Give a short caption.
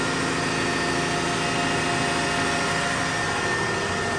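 Caterpillar 740B articulated truck's C15 diesel engine idling steadily.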